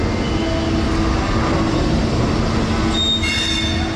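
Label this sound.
freight train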